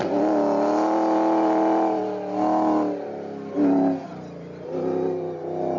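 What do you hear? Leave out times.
Toyota Hallspeed Hilux T1 rally truck's engine revving hard under acceleration, its pitch rising and falling through gear changes.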